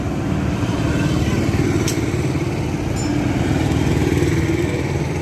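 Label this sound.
engine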